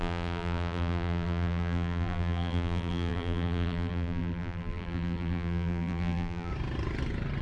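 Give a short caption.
Steady engine and road noise of a car, heard from inside the cabin while it drives along.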